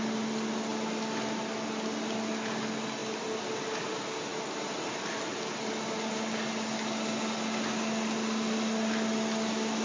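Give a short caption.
Nanjiang WFD-430 roll-fed paper bag machine running: a steady mechanical hum with a few constant higher tones, over a dense stream of faint ticks from its moving parts.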